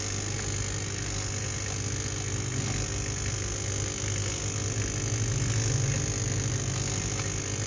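Laurastar 535 steam station's water pump buzzing steadily, running nonstop rather than cycling, which the repairer takes for a fault; it swells a little about five seconds in.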